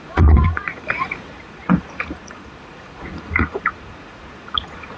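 Kayak paddle strokes splashing into a shallow, fast-moving river, with water gurgling around the hull. Three main splashes come about a second and a half apart, the first with a low thump.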